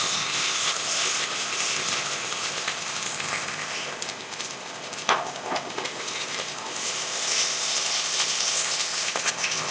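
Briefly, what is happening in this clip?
Oil sizzling steadily in an appam pan as stuffed bread rolls shallow-fry over a medium flame.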